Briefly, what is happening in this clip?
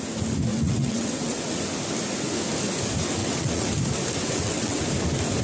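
Light drizzle falling with a steady hiss while gusts of wind buffet the microphone in low rumbles.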